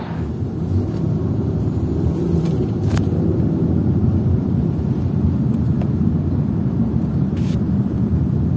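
Steady low rumble of road and engine noise inside a moving car's cabin, with a faint click about three seconds in.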